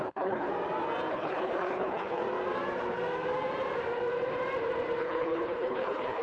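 A pack of 2009 Formula One cars' 2.4-litre V8 engines running at high revs through a corner, with several engine notes overlapping and rising and falling in pitch.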